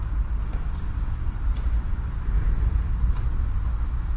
Rivierenbuurt-Zuid, The Hague, The Netherlands - tunnel
rocording in the middle of tunnel